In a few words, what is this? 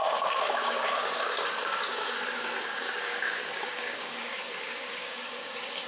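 pouring tea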